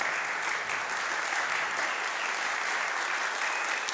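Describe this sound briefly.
The final orchestral chord rings away into a moment of silence.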